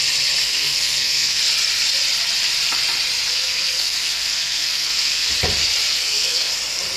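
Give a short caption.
Onions, tomatoes and raw chicken sizzling in hot oil in a kadai, a steady frying hiss that slowly fades. A few sharp knocks sound against the pan.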